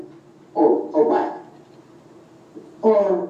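Short, broken bursts of a person's voice, a few brief utterances about a second in and again near the end.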